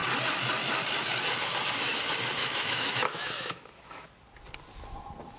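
Cordless drill running a 3/4-inch spade bit through the plastic wall of a 5-gallon bucket, a steady whirring grind that stops abruptly about three and a half seconds in. Faint handling sounds follow.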